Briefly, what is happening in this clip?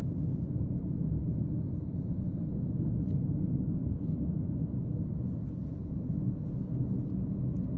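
Car driving on the road, heard from inside the cabin.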